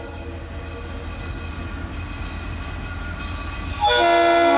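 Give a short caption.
US Army diesel-electric locomotives approach and pass, their engines rumbling louder as they near. The multi-tone air horn sounds the grade-crossing signal: two long blasts, a short one, and a final long blast held as the engines go by.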